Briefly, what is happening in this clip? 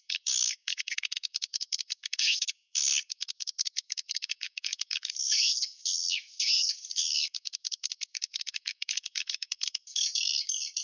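Swiftlet lure call for a swiftlet house: dense, high-pitched chirping and twittering of swiftlets, broken by runs of rapid clicks.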